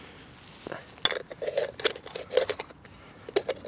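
Bialetti moka pot's upper chamber being set on its filled base and screwed down: a run of small metal clinks and scrapes that begins about half a second in.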